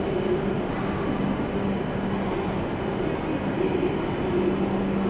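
A stationary E7 series Shinkansen train humming steadily from its onboard equipment while it stands at the platform with its doors open, a low tone in the hum fading in and out.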